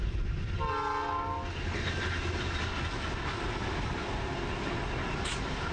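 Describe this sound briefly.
Pacific National grain train passing: the four diesel locomotives rumble by.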